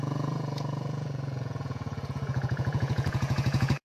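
Royal Enfield Classic 350's single-cylinder engine thumping in a quick, even beat as the bike comes up a dirt slope, growing louder as it draws near, then cutting off abruptly near the end.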